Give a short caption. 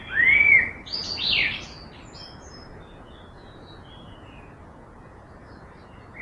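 Songbirds chirping and singing in three bouts of quick, high calls, over a steady hiss of flowing river water.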